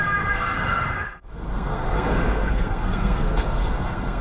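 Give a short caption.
Heard from inside a car's cabin: a steady high squeal of several tones over low road rumble. After an abrupt break, a tram passes close alongside with a broad rushing noise.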